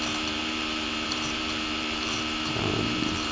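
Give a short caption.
Steady electrical mains hum on the recording, made of several steady tones.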